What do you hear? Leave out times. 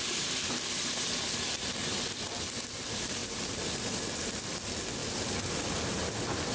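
Eggs and water sizzling on a hot Camp Chef flat-top griddle under an aluminium basting dome, a steady frying hiss as the water steams to baste the eggs.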